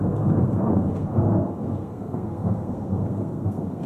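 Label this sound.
thunder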